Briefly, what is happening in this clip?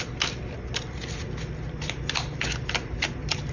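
A deck of tarot cards shuffled by hand.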